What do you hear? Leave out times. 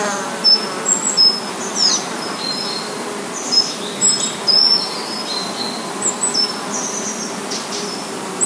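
Forest ambience: many short, high bird chirps and calls scattered throughout, over a faint steady insect-like buzz.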